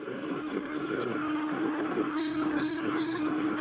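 Curry leaves, mustard seeds and cumin sizzling in hot coconut oil in a steel pot as they are tempered, over a steady low hum. Three short high beeps come a little past halfway.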